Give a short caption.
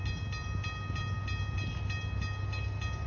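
Railway level-crossing warning bell ringing continuously in rapid, even strikes, with the barriers down and the lights flashing for an oncoming train.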